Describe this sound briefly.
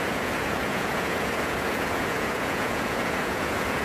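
Very heavy rain falling on a greenhouse roof, a steady, unbroken hiss.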